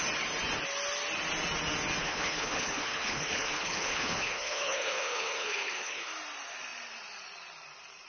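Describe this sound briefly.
Handheld electric angle grinder grinding the edge of a steel knife blade.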